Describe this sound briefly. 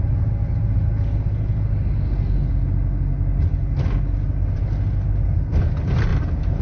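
Steady low rumble of a motor vehicle's engine and road noise while riding along a street among motorcycles.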